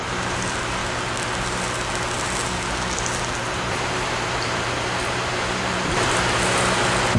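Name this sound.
room noise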